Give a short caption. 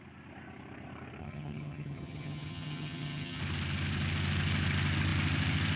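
A small aerobatic propeller plane flies past under power.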